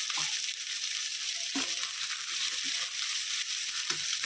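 Oil sizzling in a pan as chopped green chillies, garlic and ginger fry, with a few brief stirring sounds.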